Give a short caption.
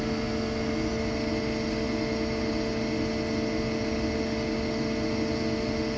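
Steady hum of running machine-shop machinery: a low drone with several held tones above it, even and unchanging.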